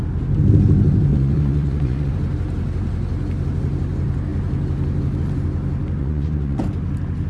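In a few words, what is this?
truck engine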